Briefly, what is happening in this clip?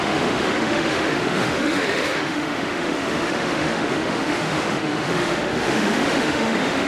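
Several motocross bikes racing on an indoor dirt track, their engines revving and blending into one loud, steady noise inside the hall.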